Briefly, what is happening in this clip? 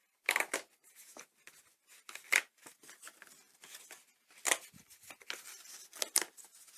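Die-cut cardboard pieces being pressed out of a printed card sheet by hand: irregular short snaps and tearing sounds as the card tabs break, in clusters with brief pauses between.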